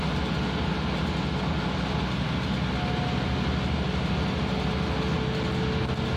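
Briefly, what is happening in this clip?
Mercedes-Benz O405G articulated bus's rear-mounted six-cylinder diesel engine running steadily, heard from inside the passenger cabin.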